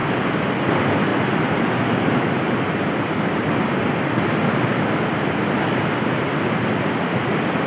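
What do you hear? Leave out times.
River water flowing, a steady, unbroken rush.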